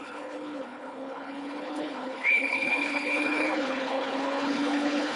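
A rally car's engine approaching at speed and growing louder, its note climbing and dropping back with each gear change. About two and a half seconds in comes a long, steady, high whistle blast, the marshals' warning that a car is coming.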